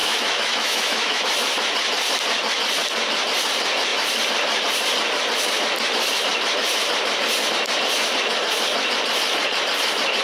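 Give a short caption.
Steam-hauled train running at speed, heard from an open carriage window: a steady rush of wind and wheel-and-rail noise with a regular beat through it, from a train headed by an LMS Black Five 4-6-0 steam locomotive.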